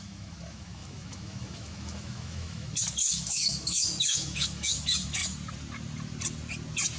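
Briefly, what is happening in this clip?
Infant macaque crying: rapid runs of high-pitched squeals in several bouts, with short pauses between them.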